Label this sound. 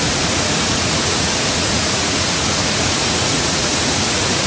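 sorting machine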